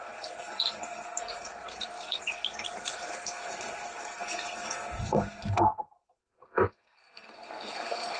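Catfish fillets deep-frying in hot peanut oil in a skillet: a steady sizzle with scattered crackling pops. About five seconds in come a few loud knocks, then the sound cuts out for about a second, with a single click in the gap, before the sizzle returns.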